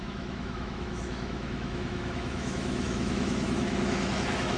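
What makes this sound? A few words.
freight train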